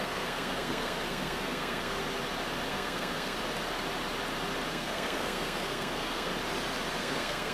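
Steady, even background hiss with no distinct events: the recording's room tone.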